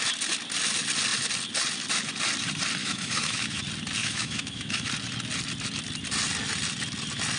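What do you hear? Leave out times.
Aluminium foil crinkling and crumpling in irregular crackles as hands wrap it around a chicken and press it tight for roasting.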